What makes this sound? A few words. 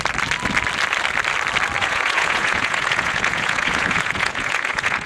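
crowd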